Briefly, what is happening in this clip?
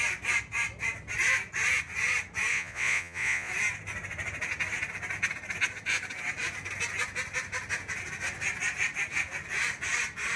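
Two hand-blown duck calls, a JJ Lares T1 and a Molt Gear Q-AX, played together in a two-man contest routine: an unbroken stream of fast quacking and chatter with no pauses.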